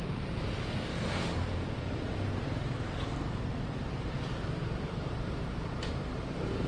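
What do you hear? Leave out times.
Steady low rumble of a motorbike ride along a city street, the bike's engine mixed with the road noise of passing scooters and traffic.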